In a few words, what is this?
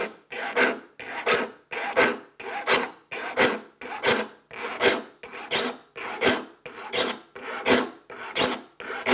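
saw file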